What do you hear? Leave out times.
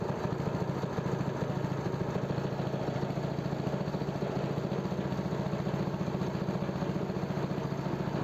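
New 7 hp single-cylinder four-stroke engine with electric start running steadily.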